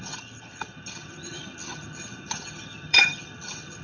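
A spoon stirring dry ground spices in a bowl, with soft scraping strokes and one ringing clink of the spoon against the bowl a little after three seconds in.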